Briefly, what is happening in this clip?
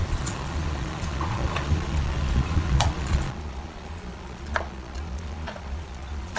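Scattered light clicks and rustling as Christmas decorations are handled and a tinsel garland is wound up and packed into a cardboard box, over a steady low hum.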